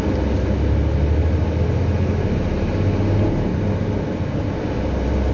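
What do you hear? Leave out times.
Motor vehicle driving along a paved road: a steady low engine and tyre rumble that swells and eases slightly.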